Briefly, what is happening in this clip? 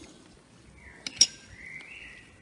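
Metal cutlery clinking against china plates and a glass sauce bowl as food is cut and served. There are a few scattered clinks.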